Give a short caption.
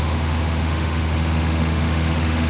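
Cessna 172 Skyhawk's piston engine and propeller droning steadily in flight, heard from inside the cabin: a steady low drone with a hiss over it.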